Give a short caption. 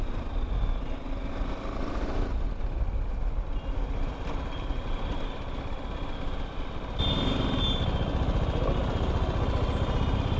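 BMW G 310 GS's single-cylinder engine running as the bike is ridden, mixed with heavy wind rush on the helmet microphone.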